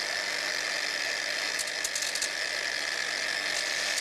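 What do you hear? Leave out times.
Angle grinder fitted with a sandpaper backing pad, running at speed and sanding the edges of a 3D-printed plastic part to take off the ridge left by printing.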